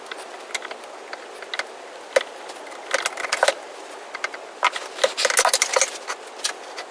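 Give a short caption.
Scattered small metallic clicks and clinks of hand tools and circlip pliers working on the shaft of a partly stripped Ford Type 9 gearbox.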